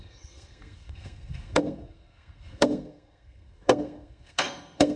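Five hand-hammer blows on a heavy timber bargeboard as it is knocked into place on the gable. Each is a sharp knock with a brief woody ring. They are irregularly spaced, and the last two come close together near the end.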